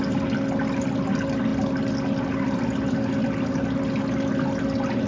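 Living wall's drip-irrigation water pump running with a steady hum while water trickles down through the felt.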